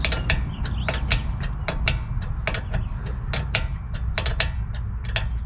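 Ratcheting wrench clicking in quick, irregular runs as it turns the nut of a makeshift bolt-and-nut press, forcing a corroded, stuck brake caliper pin out.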